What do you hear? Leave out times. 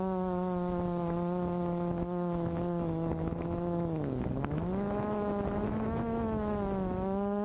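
QAV400 quadcopter's brushless motors and propellers whining in flight.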